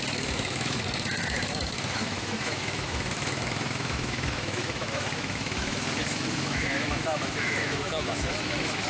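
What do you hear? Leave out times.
A vehicle engine idling steadily close by, with people talking in the background.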